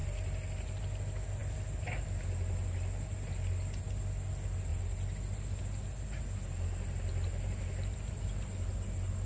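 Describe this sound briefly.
Steady, high-pitched drone of insects chirring around the pond.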